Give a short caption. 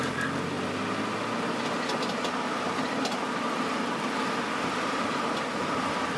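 Car exhaust recorded right at the tailpipe while the car pulls away and drives slowly. The exhaust note rises and falls with the throttle.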